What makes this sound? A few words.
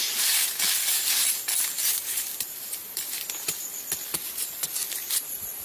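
knife digging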